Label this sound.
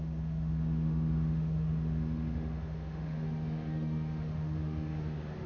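machine hum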